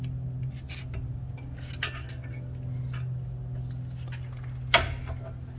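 Small metallic clicks and taps of pliers working a cotter pin through the CV axle nut, bending its legs back, with one sharper click about five seconds in. A steady low hum runs underneath.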